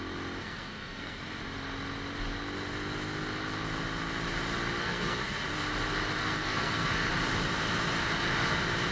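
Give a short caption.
Lexmoto ZSX-F motorcycle engine accelerating up through the gears.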